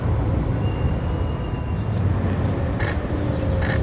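Outdoor ambience: a steady low rumble with faint, thin bird calls. Two brief sharp noises come near the end, about a second apart.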